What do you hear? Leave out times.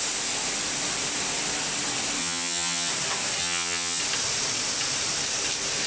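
Rigid plastic washing line running: a steady, loud wash of machinery noise with a low motor hum and rushing, splashing water from the wash tanks.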